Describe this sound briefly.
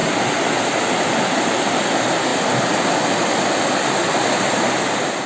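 Kupa River water rushing over a shallow, rocky riffle: a loud, steady rush.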